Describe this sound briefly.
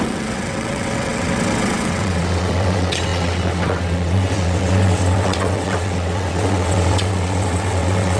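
Heavy construction machinery running.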